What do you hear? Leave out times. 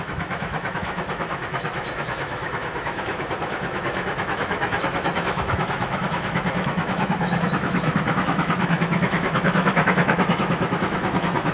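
GWR 2800 class 2-8-0 steam locomotive 2857 working a passenger train past, its running noise and exhaust growing gradually louder as it nears.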